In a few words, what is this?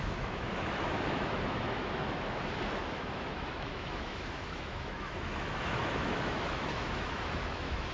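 sea waves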